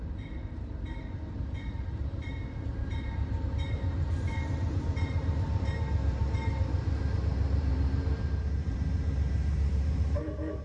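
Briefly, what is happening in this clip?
CTrail Hartford Line diesel train pulling into the station, its low engine and wheel rumble growing steadily louder.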